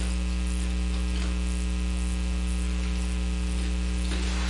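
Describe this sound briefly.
Steady electrical mains hum picked up by the recording, with a few faint chewing and eating sounds now and then.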